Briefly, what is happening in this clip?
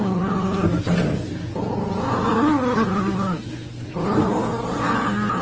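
Small black-and-tan dog growling and grumbling in a run of drawn-out, wavering bouts, protesting at being bathed.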